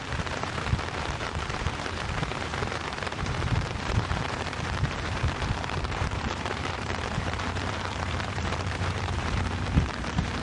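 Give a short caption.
Steady rain falling on open water and the surrounding bank, an even hiss of drops, with scattered dull low thumps.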